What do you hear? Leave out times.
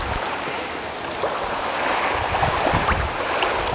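Shallow sea water sloshing and lapping around people wading.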